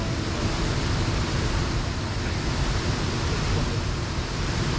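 Waterfall pouring into its plunge pool: a steady, even rushing noise.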